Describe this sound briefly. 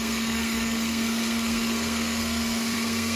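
Countertop blender running steadily, blending a margarita with ice: a constant motor hum under a wide rushing whir.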